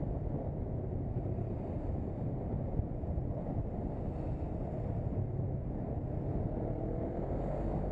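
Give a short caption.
Motorcycle engine running at low revs while riding slowly.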